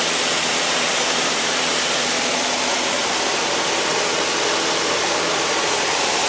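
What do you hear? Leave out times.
Steady, really loud cabin noise of a 1960s four-seat high-wing light airplane in cruise: the engine and propeller drone under a constant rush of air, unchanging throughout.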